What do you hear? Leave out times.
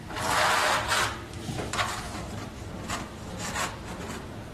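Chalk rubbing along a stretched canvas beside a ruler, in three faint scraping strokes.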